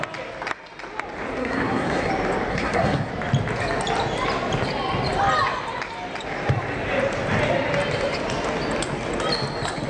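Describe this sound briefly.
Table tennis balls clicking off bats and table in quick rallies, with short breaks between points, over a steady hubbub of voices and balls from other tables in a large hall.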